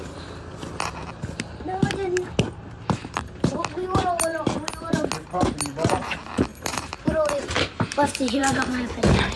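Footsteps on a concrete walk, with indistinct, wordless-sounding voices joining about one and a half seconds in. A sharp knock comes at the very end.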